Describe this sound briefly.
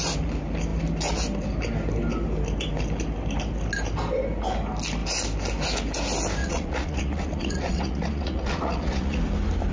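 Eating sounds: chewing and biting on instant noodles in black bean sauce and a fried egg, with irregular wet mouth clicks and a fork scraping on a ceramic plate.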